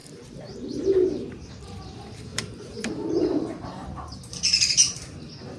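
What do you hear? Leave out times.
Doves cooing.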